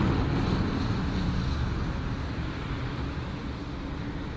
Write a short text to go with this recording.
in the morning, Traffic sound, Bird call, Binaural recordings, Sony PCM D100+ Soundman OKM II